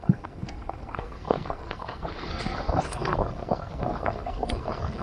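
A pot of curry bubbling at a boil over a wood fire: a dense stream of small pops and bubbling, getting busier about one and a half seconds in.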